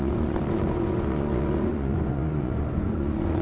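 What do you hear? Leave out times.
Ducati Sport Classic's air-cooled L-twin engine heard from the rider's seat in a road tunnel.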